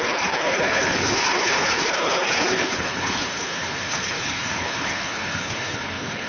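Hydraulic crusher jaws on a long-reach demolition excavator chewing through a building's concrete floor slabs, a dense crunching and grinding noise over the machine's running engine. It is loudest and roughest in the first two or three seconds, then settles to a steadier din.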